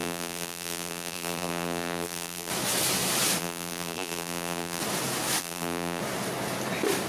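Baby macaques handling and eating fruit: soft rustling, with two sharp clicks about four seconds in and near the end, over a steady hiss.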